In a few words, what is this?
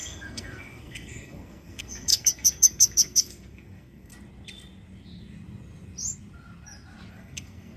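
nuthatch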